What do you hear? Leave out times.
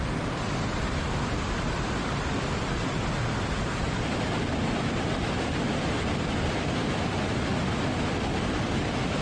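Steady, loud rush of water tumbling over rocks in a cascading stream.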